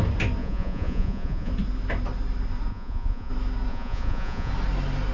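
Siemens Combino tram heard from the driver's cab: a steady low hum from the running tram, with a faint high tone above it. A few sharp clicks come right at the start and another about two seconds in.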